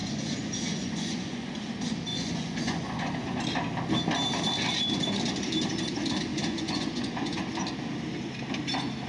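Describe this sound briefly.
Hydraulic excavator's diesel engine working under load, with metallic clinking and scraping from the digging.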